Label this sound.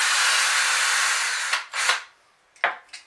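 cordless drill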